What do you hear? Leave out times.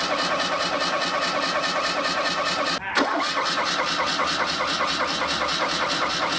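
Petrol car engine being cranked over by its starter with WD-40 sprayed into the carburettor and the fuel line clamped off. It turns over in a steady rhythmic chug without catching.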